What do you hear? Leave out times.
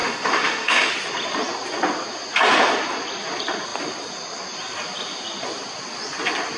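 Steady high insect drone, with irregular scuffling and a few sharp knocks from monkeys moving on a corrugated metal roof.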